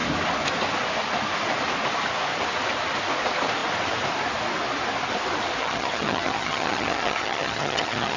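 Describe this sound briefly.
Steady rush of flowing stream water over a rocky bed, with a few soft knocks and rustles of handling.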